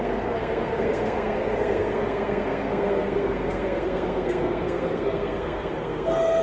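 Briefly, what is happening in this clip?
Singapore MRT Circle Line train running through a tunnel, a steady rumble with a whine that falls slowly in pitch as the train slows.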